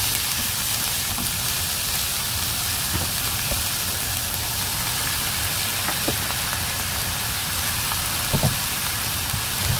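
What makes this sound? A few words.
frying meat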